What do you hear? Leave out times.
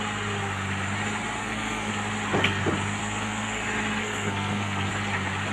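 Komatsu PC hydraulic excavator's diesel engine running steadily.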